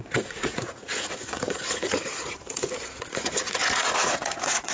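Cardboard figure box being opened by hand: rustling, scraping and crinkling of the cardboard with many small clicks, thickening toward the end.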